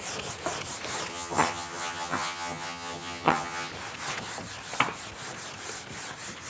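Rubbing strokes on a whiteboard as it is worked by hand, with a few sharper strokes standing out.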